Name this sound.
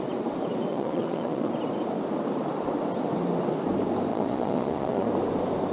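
stream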